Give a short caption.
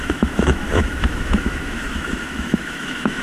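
Inflatable kayak paddled down a fast, high river: water rushing and paddle strokes splashing, with scattered sharp ticks.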